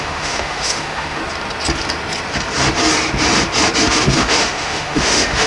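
Fingers rubbing and pressing strips of thin card together while gluing them into a paper flower stem: a quick series of short, dry rasping strokes, starting about halfway through.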